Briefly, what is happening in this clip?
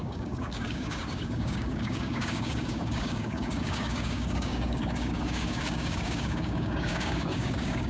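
Alberg 30 sailboat's inboard engine running at low revs, a steady low hum, with the splash of its wet exhaust; a few light knocks sound over it.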